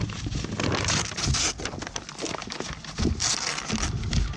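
A sheet of paper crinkling and tearing as a goat bites and tugs at it, in irregular crackly flurries that stop shortly before the end.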